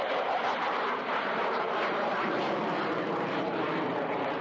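Jet engine noise from a twin-engine Russian fighter flying a display manoeuvre overhead: a steady, even rushing roar of jet exhaust.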